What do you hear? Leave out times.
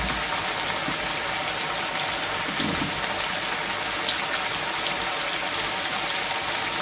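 Oil sizzling steadily around slices of breadfruit deep-frying in a pot, with scattered crackles and a few louder pops.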